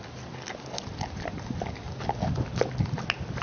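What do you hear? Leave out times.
American Pit Bull Terrier chewing and gnawing raw meat on the bone, with irregular sharp clicks and crunches of teeth on meat and bone.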